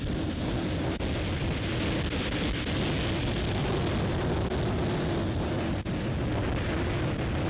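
Heavy surf breaking and washing up a shingle beach in a steady, loud rush, with wind buffeting the microphone.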